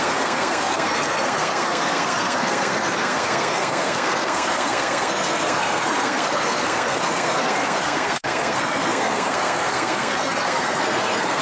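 Shallow rocky stream running over stones: a steady rush and babble of water, which cuts out for a split second about eight seconds in.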